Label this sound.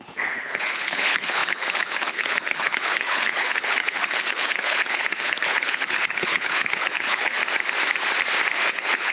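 applause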